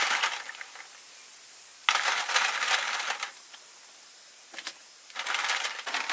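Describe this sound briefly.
Hard snail shells clattering and grinding against each other and the stainless steel tray as hands scrub the snails in water.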